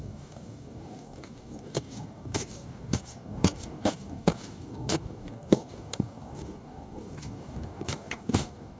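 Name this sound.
shovel digging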